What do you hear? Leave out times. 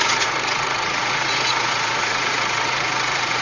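A steady, loud machine-like noise with a low hum and a few brief clicks in it.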